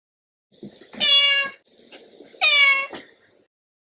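A cat meowing twice, each meow about half a second long and the two about a second and a half apart.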